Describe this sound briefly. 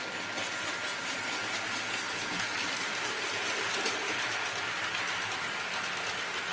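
OO-gauge model trains running on the layout: the steady hum of small electric motors and wheels rolling on track.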